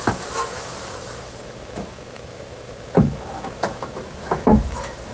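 A few faint, scattered taps and knocks of a large hand-formed sheet-metal petal being handled and hung on wall nails, the two loudest about two and a half and four and a half seconds in.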